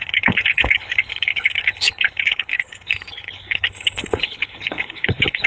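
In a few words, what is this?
frying oil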